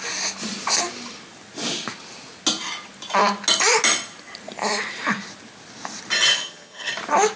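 A young baby cooing and babbling in short, breathy bursts with a few squeals, about a dozen spread out, loudest about three and a half seconds in.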